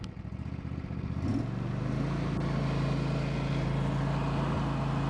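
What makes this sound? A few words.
lawn mower engine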